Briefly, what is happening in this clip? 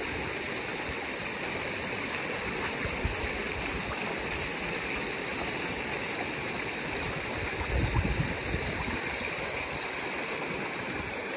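Shallow river water rushing steadily over a riffle.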